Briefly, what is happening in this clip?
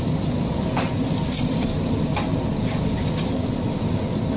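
Steady low rumble of a kitchen exhaust fan, with a handful of light clicks from metal tongs working food in a frying pan.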